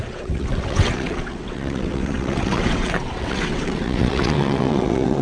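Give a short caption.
Scattered knocks over a rough rushing noise with wind on the microphone.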